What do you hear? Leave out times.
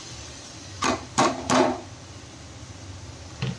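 A metal spoon stirring and scraping diced turnips in a steel frying pan, in quick repeated strokes. A few scattered strokes come first.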